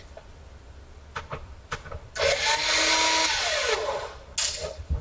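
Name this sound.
electric screwdriver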